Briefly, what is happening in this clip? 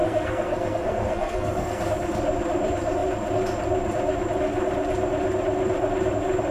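Electric tangential honey extractor spinning six loaded honey frames in its stainless steel drum.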